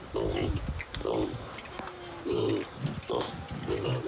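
Weaned piglets grunting in short bursts, about four across the few seconds, with a sharp click about two seconds in.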